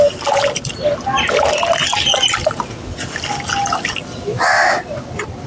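Dry sand-cement crumbled by hand and poured into a bowl of water: gritty crackling and splashing as it falls in. Near the end come two louder short sounds about a second and a half apart.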